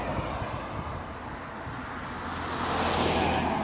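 Road traffic: a car passing close by, its tyre and engine noise building to a peak about three and a half seconds in, then easing.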